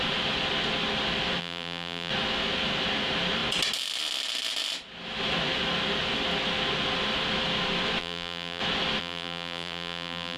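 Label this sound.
MIG welding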